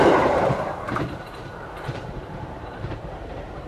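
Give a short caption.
285 series Sunrise Izumo sleeper train passing at high speed, about 110 km/h: the rush of wheels on rail with rapid clickety-clack over the rail joints.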